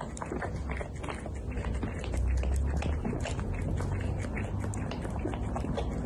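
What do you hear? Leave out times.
Small dog licking and lapping whipped cream from a paper cup.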